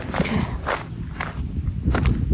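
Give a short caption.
Footsteps of a person walking over dry grass, dirt and asphalt at the edge of a road, irregular steps with soft low thuds.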